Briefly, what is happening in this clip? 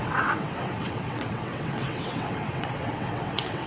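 Heat-transfer vinyl being weeded by hand: waste vinyl peeled off its carrier sheet with scattered crackles, clicks and plastic rustles, over a faint steady low hum.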